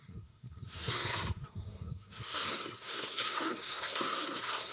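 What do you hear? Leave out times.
Milk streams squirting from a water buffalo's teats into a steel pot during hand milking.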